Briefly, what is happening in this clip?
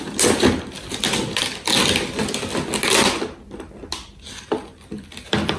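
Thin plastic bottles being handled and pressed together: irregular crinkling, crackling and clicking of plastic, with occasional knocks on the table.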